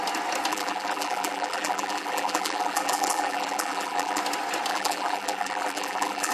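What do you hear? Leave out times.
A 3/4-horsepower commercial planetary stand mixer running at a steady speed, its gear drive giving a steady whine with a fine, continuous rattle, as its beater churns a butter mixture in the stainless-steel bowl.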